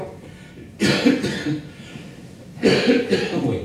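Two short, raspy vocal bursts from a man, one about a second in and one near three seconds, each lasting well under a second.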